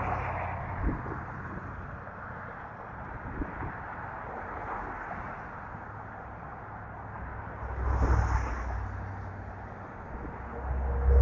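Road traffic passing with a steady tyre hiss, mixed with wind buffeting the microphone. The wind comes in loud, low rumbling gusts about eight and a half seconds in and again near the end.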